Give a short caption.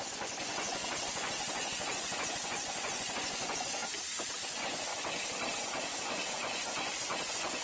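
Small steam engine running on low steam pressure, hissing loudly with a fast, even exhaust beat. Steam leaks from its worn seals all the while.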